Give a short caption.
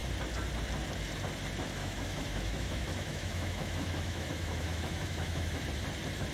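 Heavy diesel machinery running steadily with a deep, continuous rumble: a wheel loader's engine working as it loads the tipper truck, over other diesel engines running.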